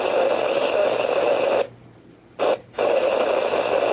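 Ham radio transceiver's speaker giving out bursts of hissing static that cut in and cut out abruptly: a long burst, a very brief one, then another long one. It is typical of the squelch opening on weak, noisy transmissions during the net.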